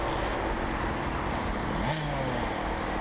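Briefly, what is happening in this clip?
Dirt bike engine revving hard off-road, its pitch rising and falling again and again as the throttle is opened and closed, heard close up from the bike.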